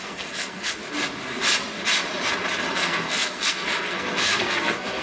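Oxy-fuel cutting torch hissing as it melts through a steel bolt, with uneven surges of hissing spatter two or three times a second as molten metal and sparks blow out.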